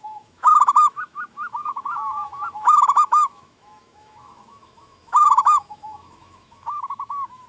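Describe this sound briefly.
Local-strain zebra dove (perkutut) singing freely.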